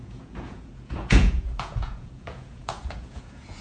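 A dull knock on a workbench about a second in, followed by three lighter clicks, from test leads and a multimeter being handled and set down.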